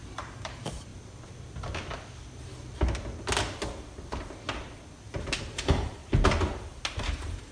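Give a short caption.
Slow footsteps on a hardwood floor.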